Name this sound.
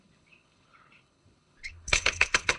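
door knocker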